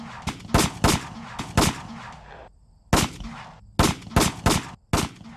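Recorded gunfire: about a dozen sharp shots fired in an irregular volley, with a pause of about a second partway through, each shot followed by a short echoing tail.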